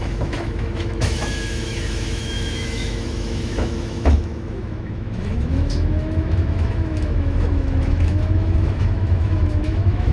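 Scania K280UB city bus's five-cylinder diesel heard from inside the passenger cabin: idling at first with a hiss of air for a few seconds, then a knock. About five seconds in, the bus pulls away, the engine note climbing and dipping as the ZF Ecomat automatic gearbox changes gear.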